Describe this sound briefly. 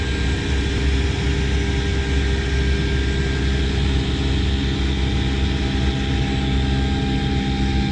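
Sasso K600 CNC stone router's spindle running steadily while its water-cooled finger bit cuts a sink opening in a Lapitec sintered-stone slab: a constant machine hum with several held tones over a grinding, splashing hiss.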